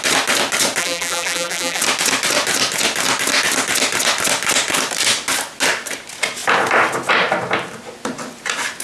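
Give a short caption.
Deck of oracle cards being shuffled by hand.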